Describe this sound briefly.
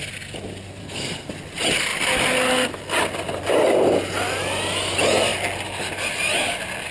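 Brushless electric motor and drivetrain of an HPI Savage Flux 1/8-scale RC monster truck on 6S power whining in bursts as the truck speeds up and slows.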